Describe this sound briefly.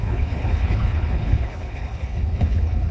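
A vehicle driving slowly along a street, a steady low rumble of engine and road noise.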